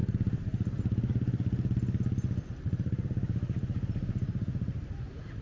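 Helicopter heard from inside the cabin: a steady low, rapid throbbing of the rotor and engine.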